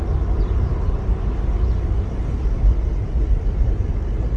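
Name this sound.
road traffic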